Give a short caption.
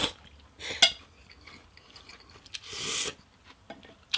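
Close-miked chewing of food, with many small mouth clicks and a few louder spells.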